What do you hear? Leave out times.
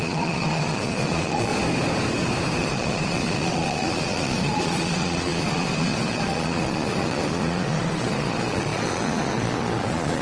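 Tokyo Metro 18000 series subway train pulling into the platform and braking to a stop: wheel and running noise with a steady high whine and lower tones that fall as it slows, from its Mitsubishi SiC VVVF inverter drive.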